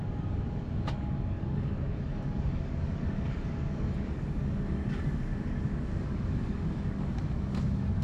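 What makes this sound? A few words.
vehicle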